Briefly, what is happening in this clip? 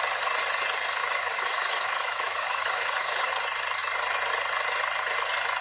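Truck-mounted borewell drilling rig drilling into the ground.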